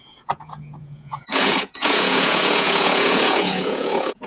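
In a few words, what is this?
power ratchet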